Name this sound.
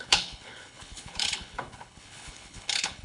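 torque wrench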